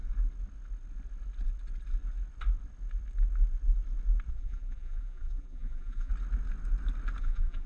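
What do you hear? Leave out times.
Mountain bike descending a gravel forest trail, heard from a helmet camera: heavy wind buffeting on the microphone, tyres rolling over loose stones, and a few sharp knocks from the bike over bumps.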